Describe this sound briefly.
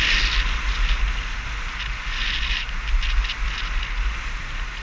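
Wind buffeting a GoPro action camera's microphone during a fast run down a groomed ski slope, gusting low and steady.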